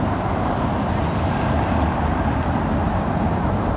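Steady street noise of road traffic, an even low rumble with no single event standing out.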